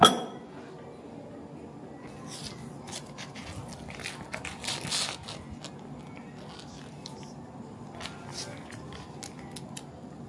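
A ceramic bowl set down on a wooden table with one sharp clack and a brief ring, then crinkling plastic as a sealed pack of dumpling wrappers is opened and handled, loudest a few seconds in and fading to small rustles.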